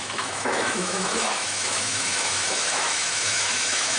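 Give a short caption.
Steady hiss of a jet of white vapour pouring out of a smoke-effect rig, building slightly.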